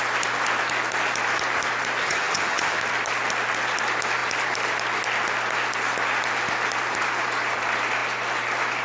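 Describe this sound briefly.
Audience applause in a large room.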